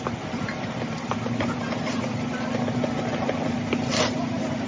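Knife blade scraping the plastic lid edge of a lead-acid battery case: two short scrapes, one at the start and one about four seconds in, with small clicks between. Under it runs a steady low engine-like hum.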